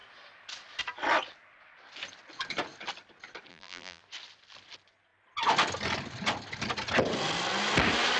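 Scattered rustles and taps of crumpled newspaper and a wooden trash-spear stick. About five and a half seconds in, a loud, dense rushing noise with a low, wavering hum starts suddenly.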